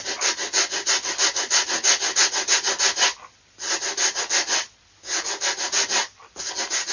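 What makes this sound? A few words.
sanding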